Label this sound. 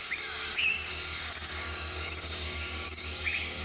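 cricket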